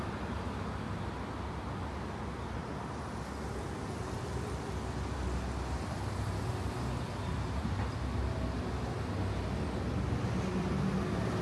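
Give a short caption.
Street traffic: cars passing on a busy multi-lane road.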